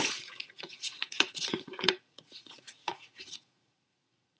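Computer keyboard keys clicking in a quick irregular run as text is deleted. The clicks stop about three and a half seconds in.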